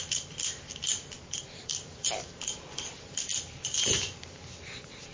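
A quick, irregular series of light clicks and taps, the loudest just after three and a half seconds in; they stop about four seconds in.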